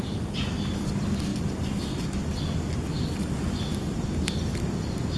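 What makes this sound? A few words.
chirping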